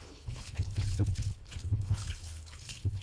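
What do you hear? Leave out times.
Close-miked eating sounds of a mouthful of rice and curry being chewed.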